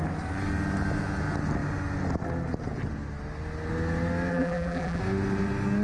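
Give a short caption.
Ski-Doo 850 turbo two-stroke snowmobile engine running under throttle through deep snow.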